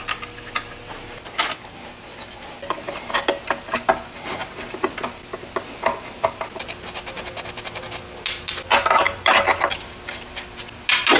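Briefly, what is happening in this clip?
Small metal engine parts and hand tools clicking, clinking and scraping at irregular intervals as an old Wells engine is put back together on a bench.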